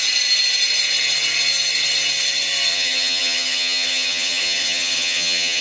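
A motor running steadily, with a constant hum under a strong high hiss.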